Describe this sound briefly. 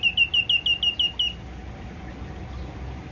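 Orange-headed thrush calling in short spells.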